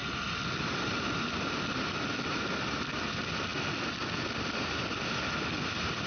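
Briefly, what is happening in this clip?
Motorcycle riding at highway speed: steady wind rush on the microphone over the engine's drone.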